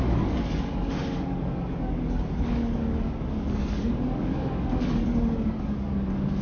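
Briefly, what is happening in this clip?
Interior sound of an Alexander Dennis Dart SLF/Enviro 200 single-deck bus on the move: its diesel engine rises in pitch as it pulls away and works up through the gears.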